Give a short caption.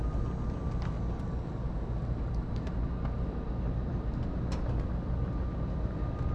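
Lippert through-frame RV slide-out motor running steadily with a faint whine as it draws the slide room in, with a few light clicks along the way.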